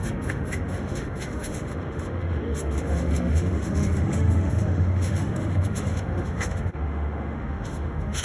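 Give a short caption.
Aerosol spray paint can hissing in short on-and-off bursts over a low rumble of city traffic.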